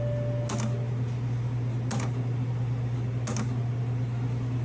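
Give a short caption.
Slot-style game machine playing out automatic bonus spins.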